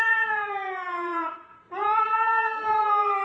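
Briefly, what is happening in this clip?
A cat yowling.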